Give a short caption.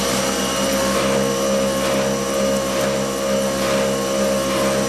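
Haas TM-1 CNC mill running steadily, its spindle whining as an end mill cuts aluminum under flood coolant.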